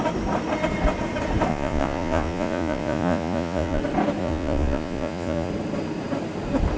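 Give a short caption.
Electric passenger train running along the line, heard from the driver's cab: a steady rumble of wheels on rails with clicks and knocks over rail joints, and a faint high whine that slowly falls in pitch.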